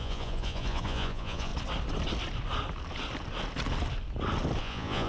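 Downhill mountain bike at race speed on a dirt trail: tyres rumbling and skidding over the dirt, with the bike's chain and frame clattering over bumps and wind buffeting the camera microphone. The noise dips briefly about three and a half seconds in.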